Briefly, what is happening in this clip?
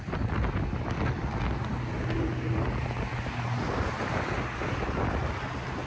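Wind buffeting the microphone on the open top deck of a moving double-decker tour bus, over the bus's engine and road noise.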